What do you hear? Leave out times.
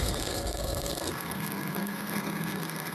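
Stick-welding arc of a Jasic NovoArc 200K inverter welder burning a 3.2 mm electrode on steel, heard sped up.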